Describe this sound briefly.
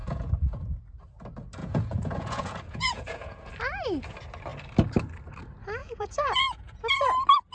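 A hard plastic treat ball being nosed and pushed around by a red fox on wire mesh and dirt, knocking and rattling in short spells.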